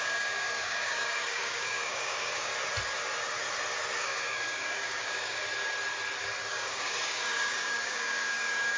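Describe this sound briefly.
Hair dryer running steadily: a constant rush of air with a thin high motor whine.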